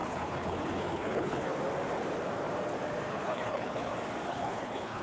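Steady noise of a running motor vehicle, with a faint engine tone slowly rising in pitch.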